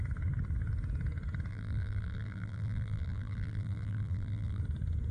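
A small engine running steadily, a low continuous drone with a fast, even pulse.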